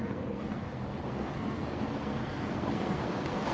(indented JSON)
{
  "title": "六塊厝漁港, New Taipei City, Taiwan - Waves lapping the pier",
  "date": "2016-04-16 07:35:00",
  "description": "the waves, Small fishing pier, Waves lapping the pier\nZoom H2n MS+XY",
  "latitude": "25.24",
  "longitude": "121.45",
  "altitude": "3",
  "timezone": "Asia/Taipei"
}